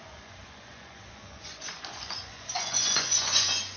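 Small metal parts and a hand tool clinking and rattling as they are handled. A few light clicks come about halfway through, and a louder run of jingling clinks lasts about a second near the end.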